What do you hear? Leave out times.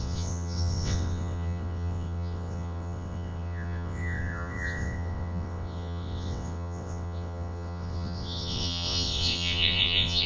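Outdoor ambience with birds calling.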